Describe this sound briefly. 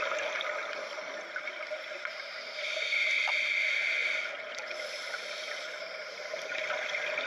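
Scuba divers' exhaled breath bubbling out of their regulators underwater.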